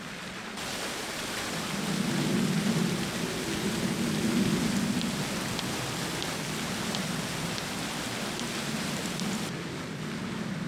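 Fountain water splashing steadily into a pool, a rushing noise that grows louder and hissier about half a second in and eases near the end, with a few faint sharp ticks in the middle.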